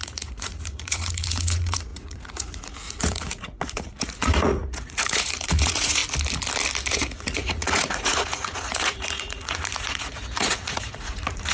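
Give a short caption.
Cellophane wrapping being torn off a cardboard box and crumpled by hand: irregular crinkling and crackling with many sharp snaps.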